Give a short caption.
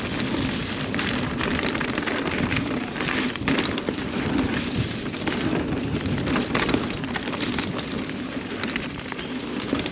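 Mountain bike riding down a dirt trail: a continuous rush of tyre and trail noise, crackling with many small knocks and rattles from the bike over rough ground.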